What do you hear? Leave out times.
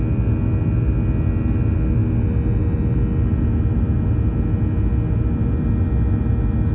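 Boeing 737-800 CFM56-7B turbofan engine heard from inside the cabin at a window seat beside the engine, climbing just after takeoff.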